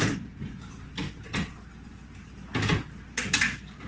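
Knocks and clatters of food containers and jars being moved about on the shelves of an open refrigerator, about six short sharp ones in a few seconds, over a low steady hum.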